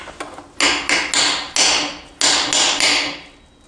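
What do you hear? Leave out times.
Hammer driving a freeze plug into the side of a Ford 302-based 347 stroker's cast iron block.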